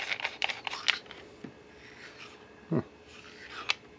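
Hands handling an Audio-Technica ATR6550 shotgun microphone: a quick run of small clicks and rubs on its body in the first second, then quieter rubbing, a dull knock about three seconds in, and another click near the end.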